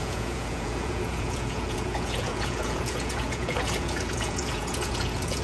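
Beef stock pouring in a steady stream from a carton into a Dutch oven.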